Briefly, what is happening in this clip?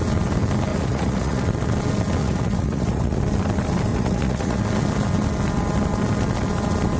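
Hubsan H109S quadcopter's motors and propellers droning steadily as it hovers, picked up close by its onboard camera microphone, with wind noise across the mic.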